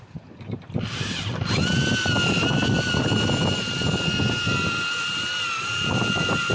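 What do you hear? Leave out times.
Wind buffeting the microphone.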